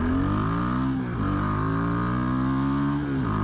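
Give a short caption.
Geon Scrambler 250 motorcycle engine accelerating through the gears.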